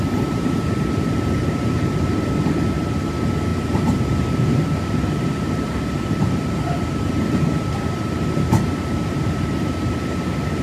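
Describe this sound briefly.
Steady low rumble inside a Taiwan Railways Tze-Chiang push-pull passenger car running on the line, with a faint, steady high-pitched whine.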